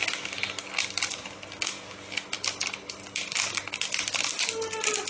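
Plastic ice cream bar wrappers crinkling and crackling as fingers handle and pull at a packet's crimped end seal, giving irregular sharp crackles.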